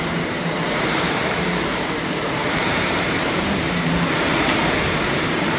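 Concept2 indoor rower's air-resistance flywheel fan whooshing steadily as the machine is rowed.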